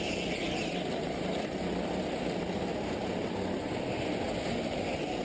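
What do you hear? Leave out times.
Go-kart engine running steadily under way, heard from onboard the kart.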